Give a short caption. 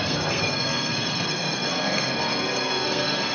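Ice rink game sound during youth hockey play: skate blades scraping and carving on the ice.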